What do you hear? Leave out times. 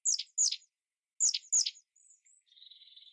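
Common chiffchaff singing: four pairs of sharp, high notes, each falling steeply in pitch, with a faint buzzy trill just before the last pair.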